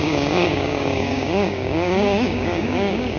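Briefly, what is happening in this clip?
Nitro-powered RC truck's small glow engine revving up and down as it drives, a high buzzing pitch that rises and falls with bursts of throttle several times.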